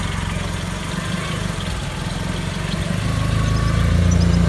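Small hatchback car's engine running at low revs as the car moves off from the kerb, growing louder near the end.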